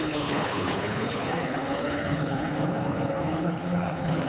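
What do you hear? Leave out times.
Motorcycle engine revving.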